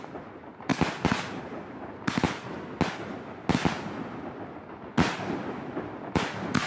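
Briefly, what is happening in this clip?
WECO Kolosseum XXL 70-shot firework battery firing: a rapid run of shots and aerial bursts, one after another.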